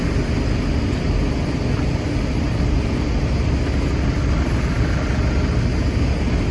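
Steady outdoor background rumble and hiss, strongest at the low end, with no distinct event standing out.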